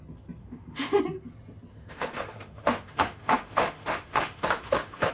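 A plastic-gloved hand rubbing spice into raw fish in a plastic tub, crinkling and squishing in a steady rhythm of about three strokes a second that starts about two seconds in. A brief voice sound about a second in.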